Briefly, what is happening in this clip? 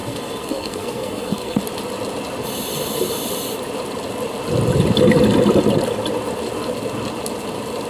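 Scuba diver breathing through a regulator underwater.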